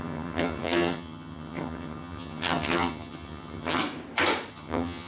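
Stock hood scoop of a Honda Civic Type R being worked loose from the hood by hand: a string of irregular knocks and clicks as it is pushed, pulled and its retainers give.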